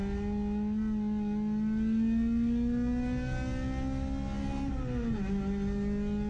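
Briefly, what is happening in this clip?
Honda Accord's H22A four-cylinder engine at high revs under acceleration, with road and wind noise underneath.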